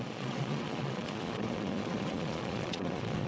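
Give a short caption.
Heavy rain and small hail, dime to penny size, pelting a car's roof and windshield, heard from inside the car: a steady rain hiss dotted with sharp ticks of stones.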